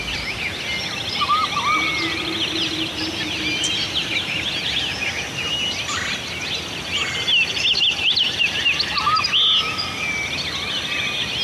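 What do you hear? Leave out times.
Outdoor ambience with many birds chirping, trilling and calling at once, several kinds together.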